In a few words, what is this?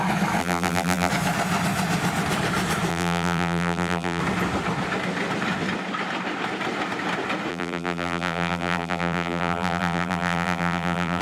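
steam train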